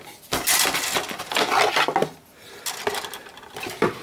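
Plastic model-kit sprues clicking and rattling against each other and the cardboard box as they are lifted out, with cardboard rustling. The handling is busiest in the first couple of seconds, then thins to a few light clicks.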